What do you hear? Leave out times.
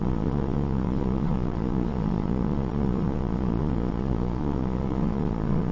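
A steady low mechanical hum with a faint hiss, unchanging throughout.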